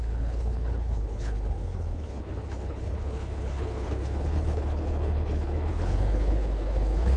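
Maserati SUV's engine and exhaust running at low revs, a deep steady rumble that grows louder over the last couple of seconds as the car pulls forward.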